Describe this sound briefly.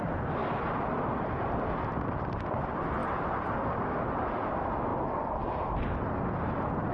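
Hurricane-force wind blowing loud and steady, a dense rushing noise with no let-up.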